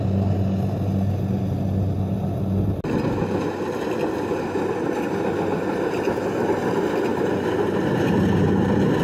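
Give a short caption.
Kubota rice combine harvester running while cutting and threshing.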